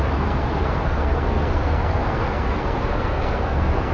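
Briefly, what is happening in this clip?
Steady rushing outdoor background noise with a low rumble.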